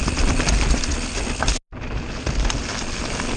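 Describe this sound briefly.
Mountain bike ridden fast down a dirt forest trail: a continuous rough rumble of tyres over dirt and roots, with rattling and many sharp knocks from the bike over bumps.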